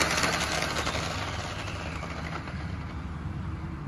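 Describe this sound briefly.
Arrma Felony 1/7 RC car on a TP Power 4050 3200Kv brushless motor making a full-throttle speed pass.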